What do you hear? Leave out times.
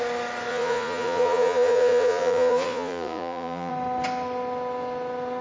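Forklift's electric motors whining steadily while it carries and sets down a log, the pitch rising and falling several times as it moves and works the lift.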